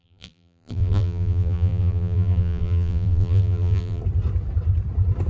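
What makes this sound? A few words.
utility vehicle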